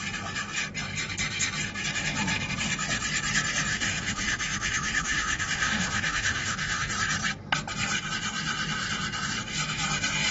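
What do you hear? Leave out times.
An orange pastel stick scribbling in loops across paper.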